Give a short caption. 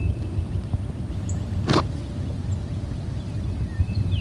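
Close handling noise from fingers working around a freshly dug coin in loose soil.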